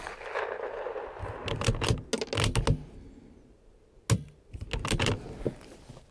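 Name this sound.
rifle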